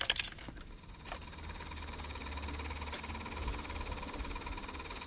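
A low engine rumble that swells and fades in the middle, with a few sharp clicks near the start.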